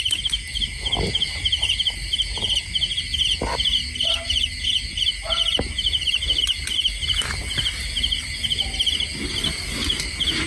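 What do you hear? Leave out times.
Night insect chorus: crickets chirping in quick repeated pulses over a steady high buzz from other insects. Faint rustles and small knocks of dry leaves and stalks being brushed aside come through now and then.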